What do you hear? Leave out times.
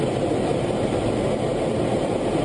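F-16 fighter jet's engine heard from inside the cockpit during the takeoff roll and lift-off: a steady, loud rumble with a faint hum.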